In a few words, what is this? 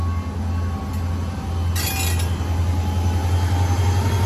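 locomotive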